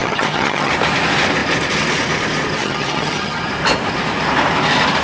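Freight train of coal cars rolling past, a steady sound of steel wheels on rail with a few sharp clicks, the loudest just under half a second in and another about three and a half seconds in.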